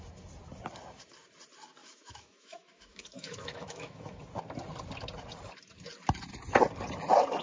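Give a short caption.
Engine oil running and dripping out of a loosened oil filter housing into a drain tray, with a few sharp clicks in between.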